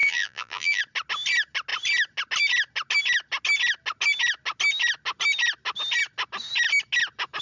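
Grey francolin calling: a loud, rapid run of harsh, ringing calls, about two to three a second, that stops near the end.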